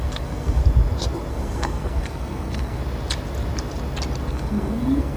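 Eating sounds: scattered small clicks and smacks from chewing and from fingers mixing rice on metal plates, with a brief low thud about half a second in.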